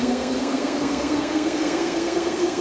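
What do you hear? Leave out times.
Soviet-built 81-717/714 metro train pulling out of a station.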